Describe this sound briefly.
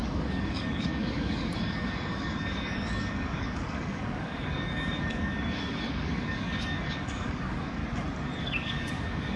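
Open-air ambience: a steady low rumble that holds an even level throughout, with faint high chirps over it.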